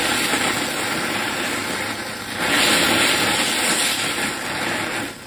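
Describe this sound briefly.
Nitrous oxide gas rushing out of a hose onto a burning paraffin fire lighter.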